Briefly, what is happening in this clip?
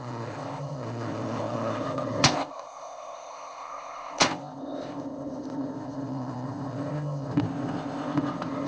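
Brother EP-44 printer/typewriter printing line after line.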